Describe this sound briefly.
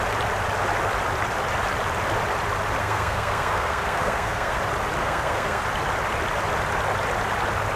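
Shallow river water flowing over a stony bed, a steady, even babble of running water with no change throughout.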